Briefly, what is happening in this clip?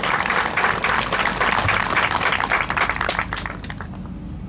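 Golf gallery clapping to welcome a player just announced at the tee.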